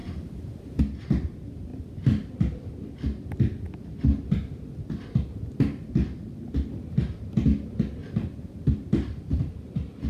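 Irregular soft thumps and taps, about one or two a second, over a faint room hum.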